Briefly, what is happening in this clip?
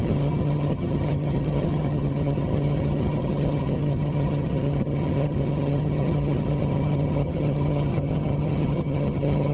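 Cruiser motorcycle engine running at road speed, heard from the bike itself.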